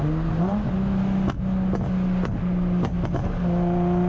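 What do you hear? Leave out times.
Nissan 350Z's 3.5-litre V6, tuned with bolt-on parts, heard from inside the cabin pulling hard under acceleration: its pitch climbs steadily through each gear and drops back at the gear changes.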